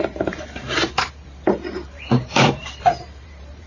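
A plastic tray and a glass bowl being handled on a wooden table: a run of short knocks and clatters, the loudest about two and a half seconds in.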